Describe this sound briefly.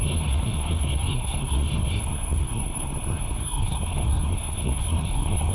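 Bald eagles calling at the nest.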